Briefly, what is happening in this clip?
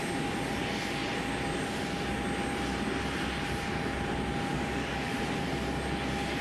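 Jet airliner noise from a Boeing 767 being pushed back from the gate: a constant whine at one pitch over a steady rushing hiss, unchanging throughout.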